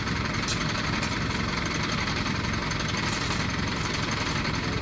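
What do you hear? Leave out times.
ACE 14XW pick-and-carry crane's diesel engine idling steadily while the crane holds its load, with a few faint light clicks.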